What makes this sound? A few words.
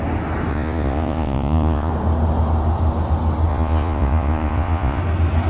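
vehicle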